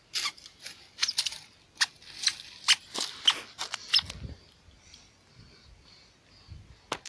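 Dry leaves and plant litter crackling and snapping underfoot, a quick irregular run of sharp crackles, then a low bump about four and a half seconds in and only a few faint ticks after.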